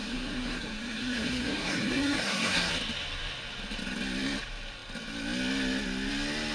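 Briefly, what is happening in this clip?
Dirt bike engine under way on a trail, revving up and easing off in repeated surges as the pitch climbs and falls. A steady hiss of wind and trail noise runs underneath.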